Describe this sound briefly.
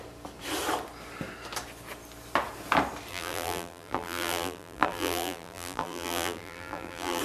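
Glass slicker rubbed back and forth over a leather holster panel, a rasping stroke with each pass.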